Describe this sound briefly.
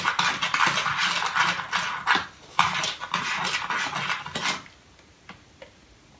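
Metal teaspoon stirring and scraping sherbet powder in a small plastic bowl.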